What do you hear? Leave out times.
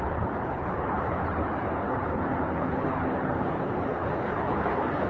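Boeing 747 cargo jet's four turbofan engines on approach, landing gear down: a steady rush of jet noise.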